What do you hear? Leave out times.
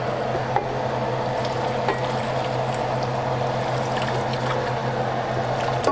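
Stock and roux sizzling in a hot skillet while being stirred and blended, with scattered light clicks and scrapes of the spoon against the pan, over a steady low hum.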